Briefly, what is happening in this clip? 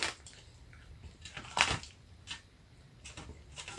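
A bobcat chewing raw chicken legs, its teeth crunching through the bones in quick, irregular cracks.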